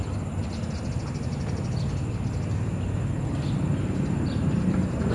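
Outdoor ambience: a steady low rumble that swells a little near the end, under a high, steady insect drone and a few short bird chirps.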